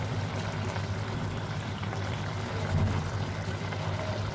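Squash-and-potato curry gravy simmering in a pan: a steady, quiet bubbling hiss, with a soft low thump about three seconds in.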